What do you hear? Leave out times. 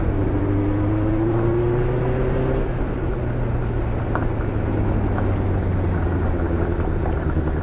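Benelli 600GT's inline-four engine running through its exhaust while riding.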